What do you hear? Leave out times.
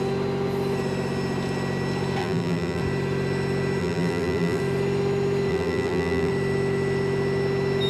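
Heavy truck engine idling steadily, a constant even drone.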